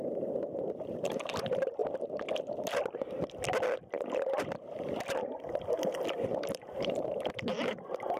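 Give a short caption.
Muffled sloshing and gurgling of sea water, picked up through a waterproof camera's sealed body while it is held underwater, with scattered sharp clicks and knocks throughout.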